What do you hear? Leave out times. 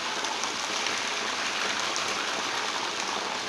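Sliced potatoes deep-frying in hot cooking oil: a steady, dense sizzle that slowly grows quieter, with a few faint clicks.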